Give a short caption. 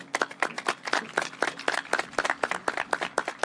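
A small group of people clapping by hand, a few separate claps rather than a crowd's roar.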